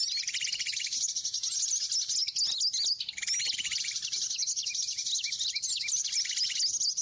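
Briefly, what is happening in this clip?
Bird-lure recording of a noisy flock of small songbirds: dense, continuous high-pitched chirping and twittering.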